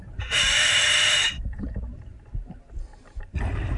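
Scuba diver breathing through a full face mask regulator: one loud hiss of air through the demand valve lasting about a second, then quieter bubbling of exhaled air near the end.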